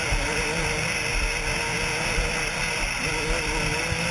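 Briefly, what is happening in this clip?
KTM 200 SX two-stroke dirt-bike engine running hard at race pace, its pitch rising and falling with the throttle, over steady wind rush on the helmet-mounted camera and small knocks from the rough ground.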